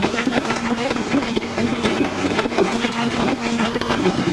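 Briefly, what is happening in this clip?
Steam-hauled train heard from an open carriage window: steady running noise of the coaches on the rails with a rapid regular beat throughout.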